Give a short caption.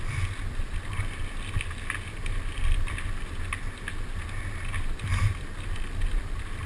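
Mountain bike riding a rough dirt trail: a steady low rumble of wind on the microphone and the tyres rolling, with frequent small clicks and rattles from the bike over the bumps.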